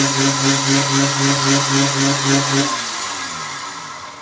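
Mini wood lathe with a 12–24 V DC motor running with a steady hum that pulses about four times a second while a chisel is held against the spinning wood. About three seconds in it is switched off, and the motor winds down with a falling whine.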